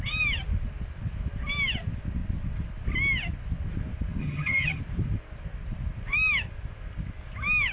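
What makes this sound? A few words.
kitten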